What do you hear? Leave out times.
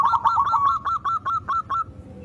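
Zebra dove calling in repeated bouts of rapid, pulsing staccato notes.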